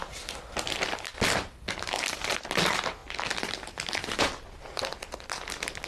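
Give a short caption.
Irregular crinkling and rustling of clear plastic garment packaging and glossy catalog pages being handled.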